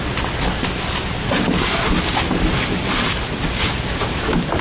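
A large hollow polyethylene septic tank being pushed and rolled by hand over dirt: irregular knocks and thuds from the plastic shell, scuffing footsteps and short scraping rubs, loudest about one and a half to two seconds in and again around three seconds.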